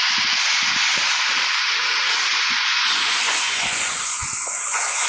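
Smashburger patties of ground beef sizzling steadily on a very hot Blackstone flat-top griddle as they are pressed flat with two spatulas.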